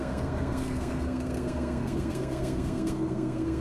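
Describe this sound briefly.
Scania OmniCity bus heard from inside the saloon while under way: a strong whine from its broken rear differential over the rumble of the Scania DC9 engine and the road.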